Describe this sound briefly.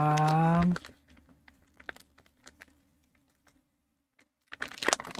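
Foil-lined freeze-dried meal pouch being handled, giving scattered small clicks and crinkles.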